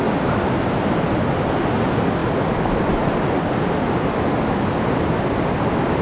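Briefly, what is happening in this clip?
Fast river water rushing over boulders in a riffle: a steady, even rush.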